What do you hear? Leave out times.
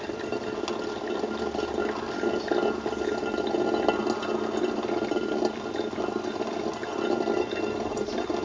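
Thin stream of tap water running steadily onto the drain cover of a stainless steel sink, now and then broken by small splashes as a kitten paws at the stream.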